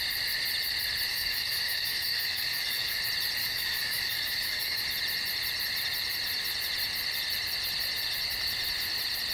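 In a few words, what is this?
insects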